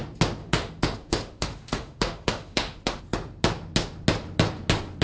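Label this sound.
hammer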